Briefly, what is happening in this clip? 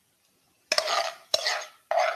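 A spoon scraping and clinking against a frying pan as snails in garlic butter are scooped out.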